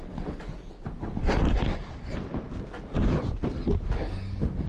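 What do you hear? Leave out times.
Cattle being crowded through a pen and chute.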